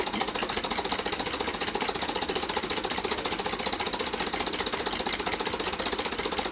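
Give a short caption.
1945 Allis-Chalmers tractor engine running.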